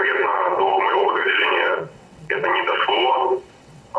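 Only speech: a man answering in Russian over a telephone line. His voice sounds thin and narrow, with two short pauses.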